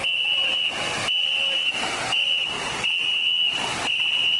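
Crew of a ngo longboat paddling in unison, the paddles splashing into the water about once a second. A shrill, steady high tone sounds in the same beat between the strokes, pacing the paddlers.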